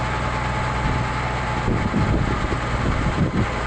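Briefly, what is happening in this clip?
Excavator diesel engine running steadily, with a few short knocks from the machine now and then.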